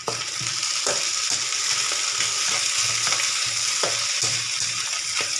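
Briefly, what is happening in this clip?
Stir-fry of okra, potato and egg sizzling in a non-stick wok.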